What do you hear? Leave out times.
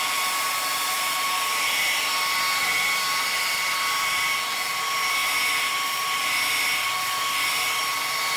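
Hitachi electric rotary polisher running with a denim pad and compound on car paint, a steady high whine.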